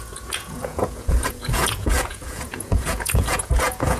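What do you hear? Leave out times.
Close-miked chewing of rice and mutton curry eaten by hand: many short, irregular mouth clicks. Fingers gather and mix rice on a steel plate.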